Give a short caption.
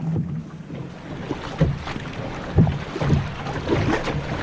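Fast river water rushing and splashing past a canoe running a rapid, with wind on the microphone and scattered knocks.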